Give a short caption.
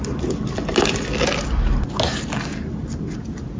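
Fluffy slime being squeezed and pulled out of a clear plastic cup by hand.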